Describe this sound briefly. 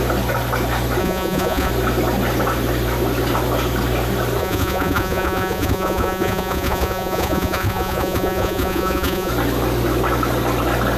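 Aquarium sponge filters bubbling steadily over a low hum.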